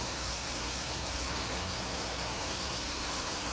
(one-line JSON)
{"title": "Rijeka, Croatia, Mrtvi Kanal Birds Fall - Immigration Birds", "date": "2012-10-20 18:30:00", "latitude": "45.33", "longitude": "14.45", "altitude": "2", "timezone": "Europe/Zagreb"}